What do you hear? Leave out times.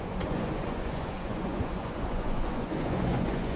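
Water rushing along the hulls of a Corsair 880 trimaran sailing at about 12 knots, mixed with wind.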